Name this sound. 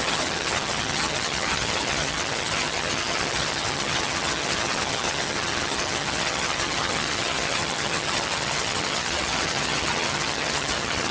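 static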